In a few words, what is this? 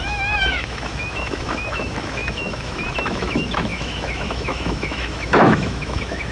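car door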